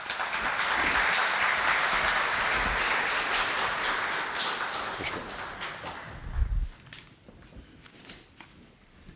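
Audience applauding, dying away about seven seconds in, with a short low thump as it ends; then only a few faint clicks.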